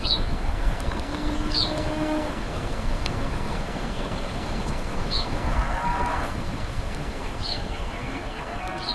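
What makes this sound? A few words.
animal calls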